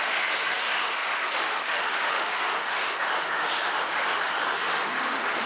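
A small audience applauding, many hands clapping at an even, steady level.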